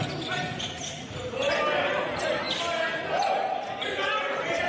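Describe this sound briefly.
Live basketball game sound in a large hall: a basketball bouncing on the hardwood court amid sneaker squeaks and indistinct players' voices, with repeated sharp bounces throughout.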